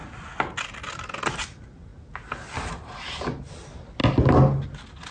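Scissors snipping paper a few times, then hands rubbing and pressing a paper page flat on a wooden tabletop, with one louder rub and thump about four seconds in.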